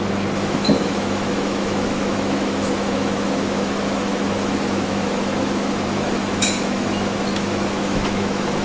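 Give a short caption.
Steady machine hum with a low tone, with a few light knocks and clicks.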